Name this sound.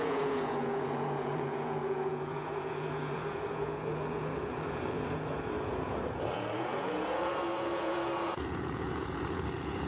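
race car engine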